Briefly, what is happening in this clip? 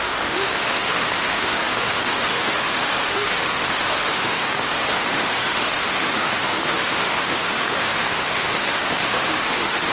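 Steady rain falling, an even hiss of many drops that holds without a break, with an occasional single louder drop.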